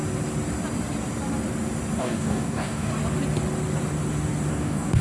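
Steady low hum with faint distant shouts, then a single sharp thud near the end as a futsal ball is kicked.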